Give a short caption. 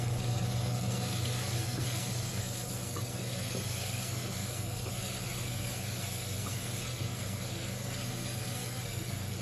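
Sliced bell peppers, onion and carrot sizzling as they stir-fry in a stainless steel pot, with a steady hiss and a wooden spoon stirring and lightly clicking against the pot.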